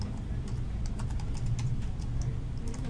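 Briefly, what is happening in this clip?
Typing on a computer keyboard: irregular, light key clicks in quick runs, over a low steady hum.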